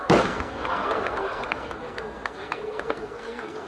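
A round aerial firework shell bursting with one loud boom about a third of a second in, its report trailing off in an echo, over the chatter of a crowd of spectators.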